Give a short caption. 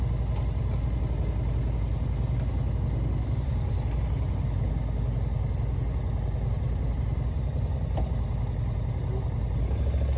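Vehicle engine and road noise while driving uphill on a mountain road.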